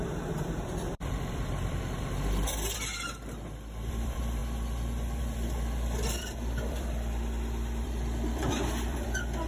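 Caterpillar crawler bulldozer's diesel engine running under load as it crawls up the ramp of a lowbed truck trailer. From about three and a half seconds in it settles into a steady, deep drone, with a few brief sharper sounds over it.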